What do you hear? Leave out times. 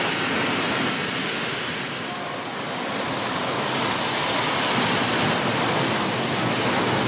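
Polish electric freight trains passing close.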